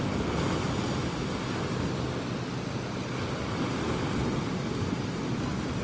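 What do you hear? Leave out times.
Ocean surf washing onto the beach in a steady rush, with wind buffeting the microphone and a faint steady low hum underneath.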